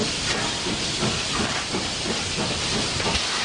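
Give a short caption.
C38 class steam locomotive hissing loudly with escaping steam.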